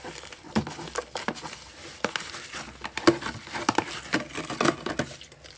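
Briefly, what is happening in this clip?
Slime being poked, stretched and pulled by hand, making irregular sticky crackles and tearing pops.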